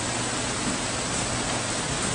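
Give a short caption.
Steady loud white-noise hiss like a detuned TV's static, starting abruptly and holding level.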